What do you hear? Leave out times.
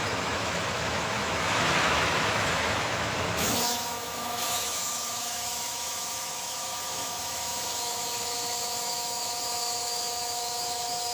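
Snack flavour-coating drum running, the stainless-steel drum turning and tumbling the pellets, with steady machine noise and hiss.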